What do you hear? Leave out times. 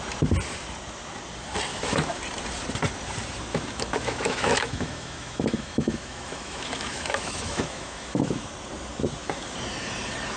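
Steady background noise with occasional single clicks.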